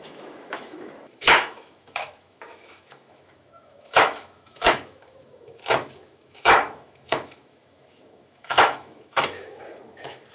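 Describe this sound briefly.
Kitchen knife chopping an onion on a wooden cutting board: sharp knocks of the blade striking the board in uneven runs.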